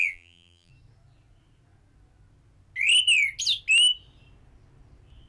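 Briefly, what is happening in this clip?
Orange-headed thrush singing.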